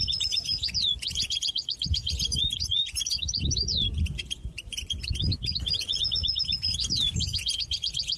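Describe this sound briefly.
Goldfinch singing: long runs of fast twittering and trills.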